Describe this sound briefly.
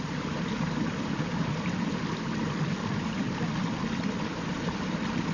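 Small rocky forest stream running over a little cascade close by: a steady, unbroken rush of water.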